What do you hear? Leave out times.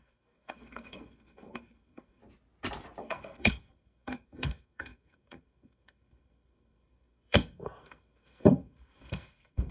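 Irregular clicks, knocks and rattles of metal and polymer parts as a Century Arms Draco NAk9X AK-pattern 9mm pistol is handled and its furniture fitted. The sounds come in short flurries with quiet gaps between them.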